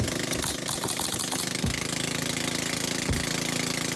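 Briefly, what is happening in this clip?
Pneumatic roofing nailer driving nails into asphalt shingles.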